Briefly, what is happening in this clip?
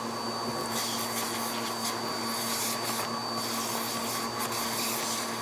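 Vacuum cleaner running steadily with a constant hum and high whine, its hose and crevice tool sucking out a dust canister.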